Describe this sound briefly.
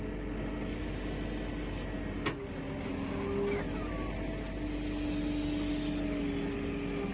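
Backhoe loader running and digging: engine and hydraulics with steady tones that shift in pitch and strength as the boom and bucket move.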